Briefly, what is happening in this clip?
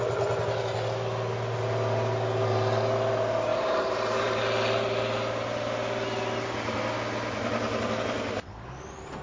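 Diesel engines of heavy six- and eight-wheeled off-road trial trucks running hard under load as they climb through mud, pouring black smoke.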